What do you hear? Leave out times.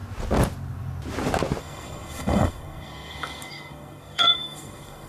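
A spoon stirring in a ceramic bowl.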